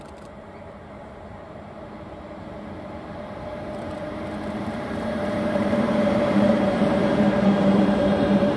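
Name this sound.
freight train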